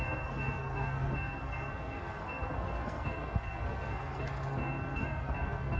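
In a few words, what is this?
crossing bell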